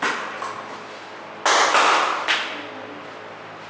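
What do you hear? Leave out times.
Sofa cushions being plumped and patted into place: a soft thump.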